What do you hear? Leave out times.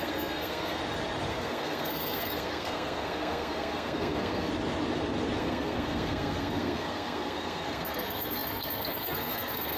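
Lathe running as a milling machine, its toothed disc cutter turning on the spindle and cutting metal under a stream of coolant.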